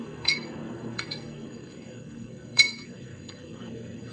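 Small dried purna jiwa fruits dropped by hand into empty glass bottles, each landing with a sharp, briefly ringing glass clink. There are four clinks, the loudest about two and a half seconds in.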